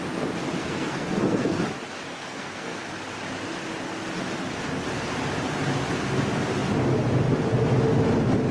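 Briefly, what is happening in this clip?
Wind rushing over the microphone and water swishing past the hull of a moving catamaran cruise boat.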